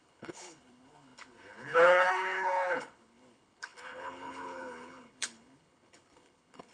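Young ram lamb bleating twice: a loud call of a little over a second, then a softer, shorter one.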